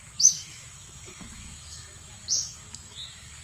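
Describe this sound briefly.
A bird calling.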